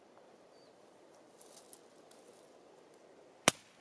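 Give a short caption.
Small hatchet chopping dry branches.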